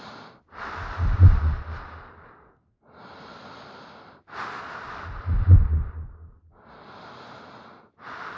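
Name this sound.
breathing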